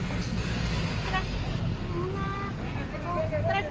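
Street traffic: a low, steady rumble of vehicle engines and tyres, strongest in the first two seconds.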